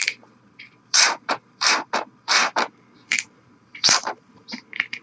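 Nearly empty Reaper Master Series paint dropper bottle squeezed over and over, spitting and sputtering air and paint in about a dozen short irregular bursts, with a brief hiss near the end. It is the sign that the bottle has almost run out.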